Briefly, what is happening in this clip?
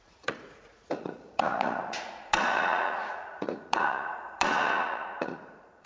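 Hammer blows on the head of a bolt set in a mower deck spindle shaft, driving the shaft down out of its bearing housing. A few light taps come first.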